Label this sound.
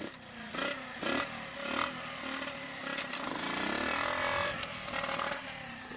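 dirt bike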